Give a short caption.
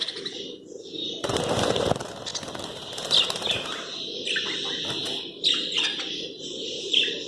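A cage of budgerigars chirping and chattering continuously in quick, overlapping calls.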